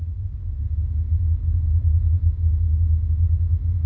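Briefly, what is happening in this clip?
Off-road vehicle engine running low and slow as a steady low rumble while crawling over slickrock.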